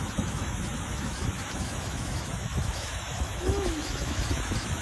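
Seljalandsfoss waterfall plunging onto rock: a steady, loud rush of falling water that swells in just after the start, with an irregular low rumble underneath.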